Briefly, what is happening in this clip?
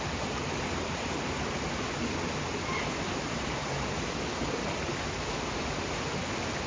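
Steady rush of a waterfall, with a few short, distant cockatoo screeches.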